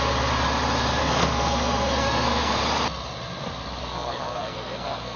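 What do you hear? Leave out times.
Engine of a small rice-hauling tractor running steadily as it carries sacks of rice across a wet field.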